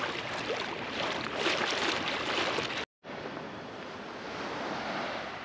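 Waves washing and wind buffeting the microphone, with irregular surges. The sound cuts off abruptly about three seconds in and comes back as a quieter, steady wash of wind and water.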